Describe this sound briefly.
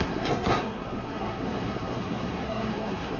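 MIG welder arc crackling as a broken stud is welded onto a car vent wing window frame.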